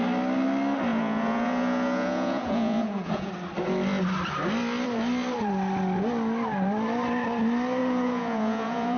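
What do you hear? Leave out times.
Lada VFTS rally car's four-cylinder engine revving hard on a hill climb, heard approaching: the pitch repeatedly climbs and drops as the driver shifts gears and lifts for corners.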